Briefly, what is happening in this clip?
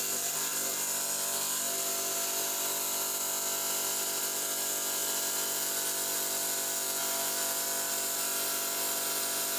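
Electric stone saw running steadily while cutting through an agate nodule.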